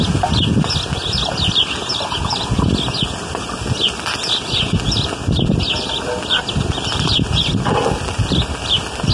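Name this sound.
birds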